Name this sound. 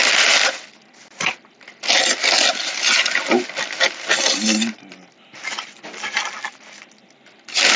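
rustling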